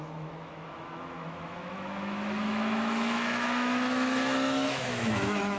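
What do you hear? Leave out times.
Rally car engines revving hard as the cars pass. The pitch rises through each gear and drops sharply at each shift or lift-off, with a long climb in revs late on.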